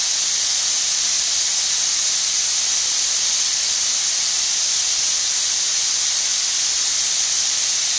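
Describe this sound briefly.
Compressed air hissing steadily out of an air compressor tank as it is bled down.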